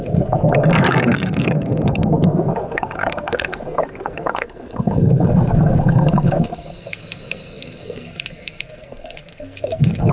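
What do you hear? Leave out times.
Scuba diver breathing through a regulator underwater.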